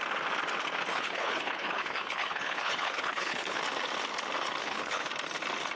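Many Hexbug Nano vibrating toy bugs buzzing together in a plastic habitat: a steady, dense rattle of their tiny vibration motors and bristle legs on the plastic, peppered with quick clicks as they knock into the walls and into each other.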